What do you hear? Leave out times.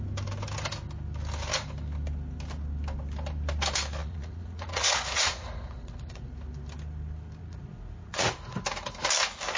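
Nerf Rival Helios, a spring-powered foam-ball blaster, fired again and again at a paper target: about fifteen sharp snaps and clacks, many in quick pairs, as the blaster is primed and fired and the balls hit the target and the shelf behind it.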